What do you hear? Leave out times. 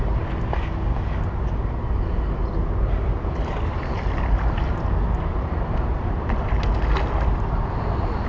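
Steady outdoor rushing noise of wind on the microphone and water.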